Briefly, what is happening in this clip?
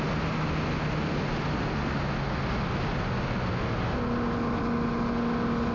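Onboard sound of a Formula Vee's 1200cc Volkswagen air-cooled flat-four running hard under a thick haze of wind and road noise.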